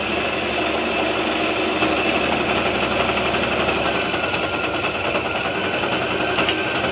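Electric sewing machine running steadily at speed, stitching a straight seam through the fabric.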